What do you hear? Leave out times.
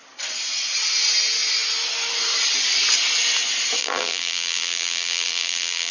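Servo motor turning the bead-chain pulley of a venetian blind, a steady mechanical whirr and rattle of motor, chain and slats as the blinds are lowered.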